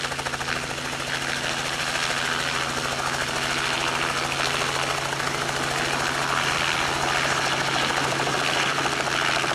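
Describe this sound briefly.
Robinson R44 helicopter lifting off and flying low past.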